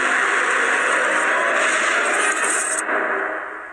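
A YouTube channel's intro sound playing: a loud, dense, noisy sound whose highest part cuts off about three seconds in, and which then fades away.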